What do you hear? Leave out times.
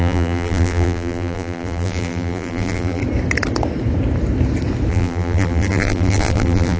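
A cat crunching dry kibble.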